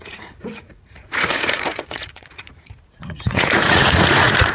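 Cardboard shoebox and tissue paper rustling and crinkling as the box is opened by hand: a short burst about a second in, then a louder, longer rustle in the last second and a half.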